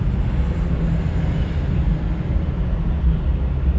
Koluszki, Poland - viaduct
Under the viaduct, 3rd World Listening Day.
18 July 2012